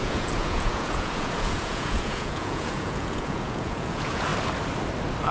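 Surf breaking and washing up the beach, with wind rumbling on the microphone.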